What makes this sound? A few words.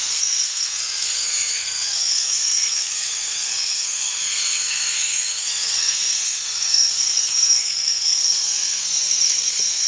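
angle grinder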